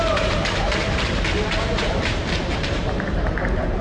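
Quick footsteps on a hard floor, about four a second, fading out about two and a half seconds in, with faint voices behind them.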